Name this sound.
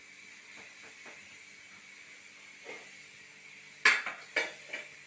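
cookware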